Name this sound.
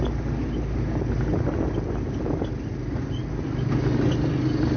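car interior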